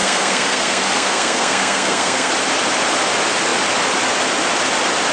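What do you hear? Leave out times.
White water of a mountain stream tumbling over boulders in a gorge: a loud, steady rushing of water.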